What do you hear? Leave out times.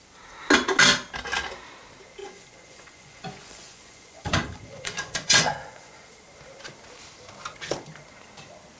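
Kitchen clatter from putting a kettle on for tea: an enamel kettle and its lid being handled.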